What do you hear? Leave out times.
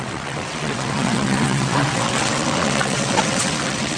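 A car's engine running at low speed as the car rolls slowly up and pulls to a stop, a steady low hum.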